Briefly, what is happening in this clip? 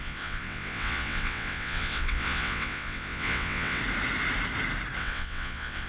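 Skis scraping and carving over packed snow on a fast descent: a steady hiss that swells and eases with the turns.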